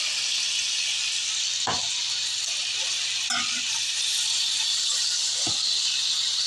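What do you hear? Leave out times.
Shrimp, onion and chicken sizzling in a cast-iron skillet: a steady frying hiss, with a few short clicks scattered through it.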